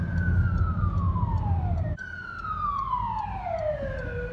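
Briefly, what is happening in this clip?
Fire engine siren wailing.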